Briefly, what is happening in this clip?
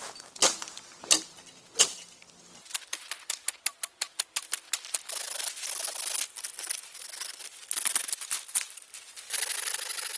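Dry brush and leaf litter being cleared.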